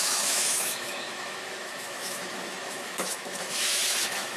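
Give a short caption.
Blue tape being pulled off the roll in irregular ripping pulls, one of them long, and pressed and rubbed down along a riding lawn tractor's hood.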